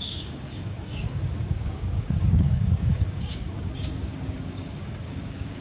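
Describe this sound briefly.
A young macaque screaming.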